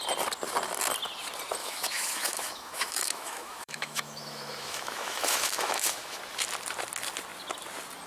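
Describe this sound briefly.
Heavy canvas of a swag tent being handled.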